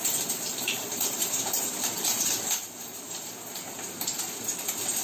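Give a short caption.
Egg-dipped, cornflour-coated milk cake pieces deep-frying in a pan of hot oil, sizzling steadily with many small crackles as pieces are lowered in one by one.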